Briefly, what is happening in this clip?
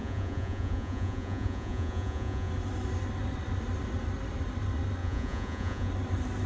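John Deere 9500 combine's diesel engine heard from inside the cab: a steady low drone as the machine drives along a field lane, with faint steady whining tones above it.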